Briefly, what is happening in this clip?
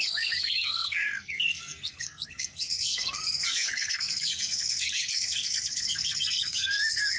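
White-rumped shama (murai batu), a caged songbird, singing without a break: a long, varied run of rapid trills, clear whistles and chattering phrases.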